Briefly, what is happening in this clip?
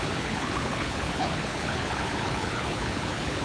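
Fountain with a tall central jet and a ring of small jets splashing into its basin: a steady rush of falling water.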